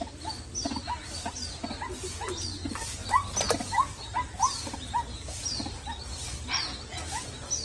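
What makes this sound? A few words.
bird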